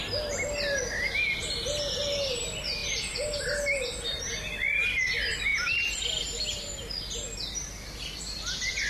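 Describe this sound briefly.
Songbirds singing in a dense chorus of high chirps and trills.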